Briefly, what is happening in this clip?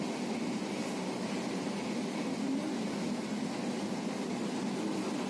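Kochi Metro electric train running on its elevated track, heard from inside the passenger car: a steady, even running noise of wheels and traction equipment, with no stops or changes.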